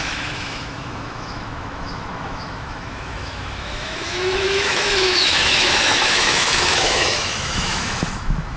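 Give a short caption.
Remote-control cars making two quick drag-racing passes.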